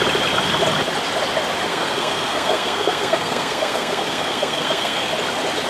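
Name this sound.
stream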